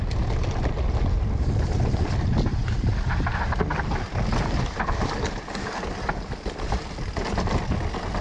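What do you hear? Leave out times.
Mountain bike ridden over a rough dirt trail: wind buffeting the camera microphone, with the rattle of the bike and tyres over the ground as a stream of quick clicks and knocks.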